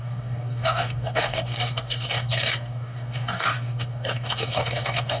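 A wrapped gift being cut open with scissors and unwrapped by hand: a series of short paper crinkles and snips, irregular and about half a second to a second apart.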